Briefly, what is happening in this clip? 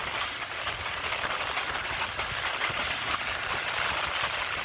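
Pakistan Railways Tez Gam Express passenger train running along the track: a steady rushing rattle of wheels and coaches.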